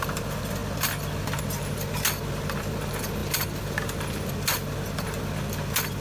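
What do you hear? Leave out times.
Tractor running steadily while working a tractor-mounted automatic under-vine hoe through the soil.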